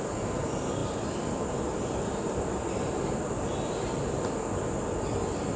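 Steady background hiss with a constant high-pitched whine, even throughout, with no distinct knocks or clicks.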